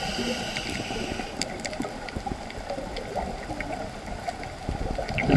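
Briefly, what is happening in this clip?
Scuba regulator breathing underwater: a short hiss on each inhale.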